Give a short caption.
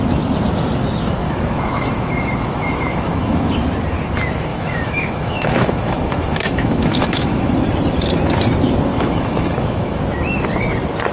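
Outdoor ambience: a steady low background rumble with scattered short bird chirps and several sharp clicks.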